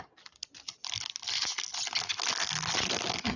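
Foil trading-card pack wrapper being torn open and crinkled by hand. A few light crackles at first, then dense, continuous crinkling from about a second in until near the end.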